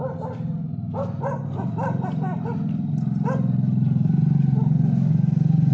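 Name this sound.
motorbike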